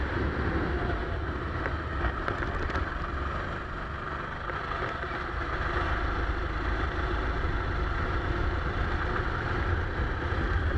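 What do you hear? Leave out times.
Onboard sound of a Sodi rental kart's engine running at racing speed, its pitch rising and falling gently with speed, with wind buffeting the camera microphone.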